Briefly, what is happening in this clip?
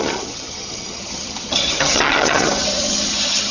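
Soaked cedar planks knocking onto the hot grates of a lit propane gas grill.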